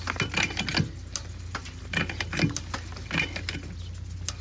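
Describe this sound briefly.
Irregular metallic clicks and clinks from a jack being worked under the frame to raise a mobile home back up at one pier.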